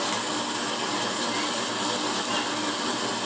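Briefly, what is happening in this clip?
Used-oil burner stove running: a steady roar of forced-air flame with an even, motor-like hum underneath.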